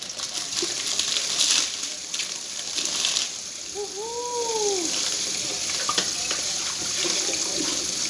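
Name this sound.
water tap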